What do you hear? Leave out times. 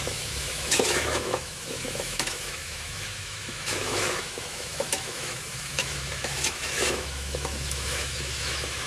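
Vegetables stirred and sizzling in a large steel pot, with irregular scraping knocks.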